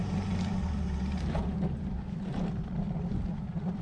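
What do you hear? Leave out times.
Wind buffeting the microphone of a handlebar-mounted camera on a road bike riding along, a steady deep rumble mixed with tyre noise on the pavement, with a few faint clicks scattered through it.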